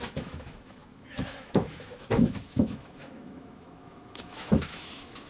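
About half a dozen dull knocks and bumps, spaced unevenly, as a metal folding chair is handled and shifted on a wooden plywood floor, with faint rustling between.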